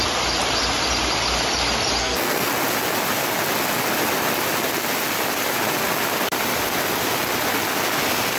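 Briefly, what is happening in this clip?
Steady rushing noise of water.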